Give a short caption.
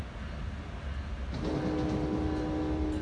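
Nathan K5LA five-chime air horn on a Bombardier MultiLevel cab car, heard from inside the moving train: a short blast.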